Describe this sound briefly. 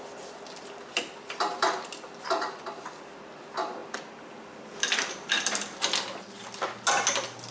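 Hand tools clicking and clanking against metal engine parts while bolts on the V8's valve cover and cylinder head are worked loose, in irregular knocks and rattles.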